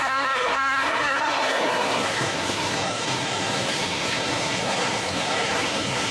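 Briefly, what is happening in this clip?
Loaded freight cars rolling past with a steady rumble and clickety-clack of wheels over the rail. A diesel locomotive horn sounds several notes at once.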